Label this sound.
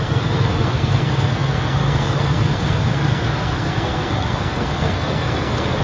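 vehicle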